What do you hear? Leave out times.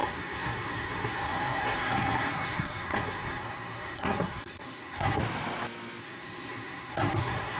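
Aerial fireworks bursting.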